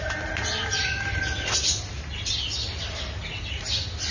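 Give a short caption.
Small birds chirping and tweeting in short, repeated calls, over a steady low rumble on the microphone.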